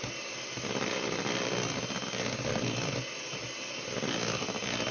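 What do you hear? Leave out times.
Electric hand mixer running, its twin beaters whisking thick sponge-cake batter in a plastic bowl.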